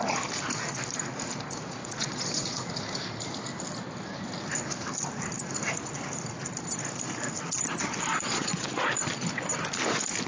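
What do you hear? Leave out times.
Dogs, Siberian huskies among them, play-fighting.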